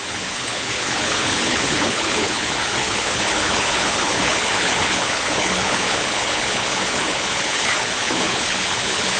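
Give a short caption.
A big fan blowing hard, a loud steady rushing noise of moving air and wind on the microphone.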